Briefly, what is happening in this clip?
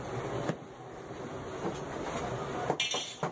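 Long iron tandoor rods clicking and scraping against the tandoor's rim as baked rotis are lifted out, irregular metallic clicks over a steady low hum.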